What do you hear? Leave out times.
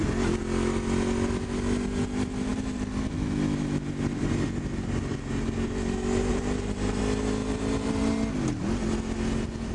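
Honda VFR800's V4 engine pulling the motorcycle along at road speed.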